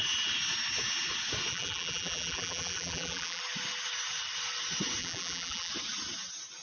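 Handheld electric drill spinning a hook-and-loop sanding pad against a turned maple burl platter, power-sanding with the final grit: a steady high motor whine over the hiss of abrasive on wood, easing off and quieter near the end.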